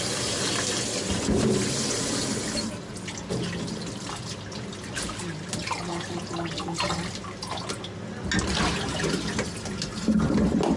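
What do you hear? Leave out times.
Kitchen tap running into a metal sink while hands work under the stream.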